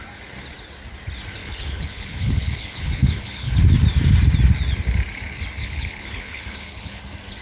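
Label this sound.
bird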